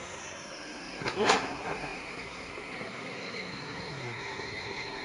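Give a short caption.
BMW E92 M3 V8 on a chassis dyno, coasting down after a pull: a whine from the spinning drivetrain and rollers falls slowly in pitch.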